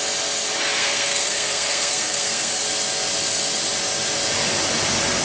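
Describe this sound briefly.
NESCO high-pressure washer running, its water jet hissing steadily as it blasts a motorcycle's chain and swingarm.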